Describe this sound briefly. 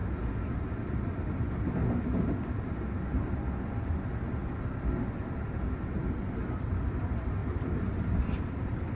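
Cabin ride noise of a Taiwan Railway EMU3000 electric multiple unit under way, a steady low rumble of wheels and running gear.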